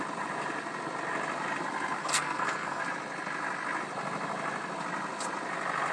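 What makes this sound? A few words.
tractor engine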